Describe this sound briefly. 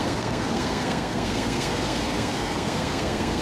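Steady rushing noise of rain and city street traffic.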